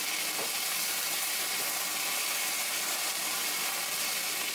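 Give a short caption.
Walleye fillets frying in melted butter in a skillet: a steady sizzle.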